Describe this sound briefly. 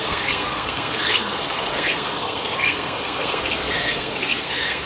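Steady high hiss of a late-summer insect chorus.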